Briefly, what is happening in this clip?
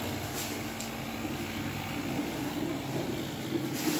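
Engine of a trailer-mounted screed pump running steadily as it works.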